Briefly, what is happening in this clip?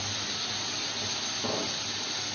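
Papaya pieces and onions frying in oil in a kadai over a low gas flame, a steady sizzle.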